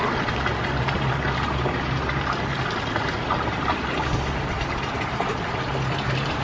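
Steady rushing outdoor noise with a low hum underneath, unchanging throughout.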